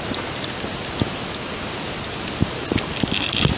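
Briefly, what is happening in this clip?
Scattered light clicks and rustles from handling a fishing rod and spinning reel while a hooked carp is being played.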